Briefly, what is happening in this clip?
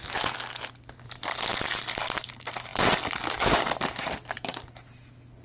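Foil trading-card pack wrappers being torn open and crinkled by hand, in irregular bursts of rustling with a few sharper crackles late on.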